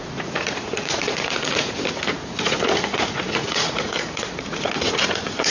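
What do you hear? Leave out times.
A sheet of origami paper rustling and crinkling as it is folded and creased by hand, in a run of irregular short crackles. One sharp crackle, louder than the rest, comes late on.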